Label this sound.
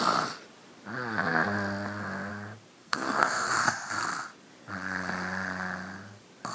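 snoring child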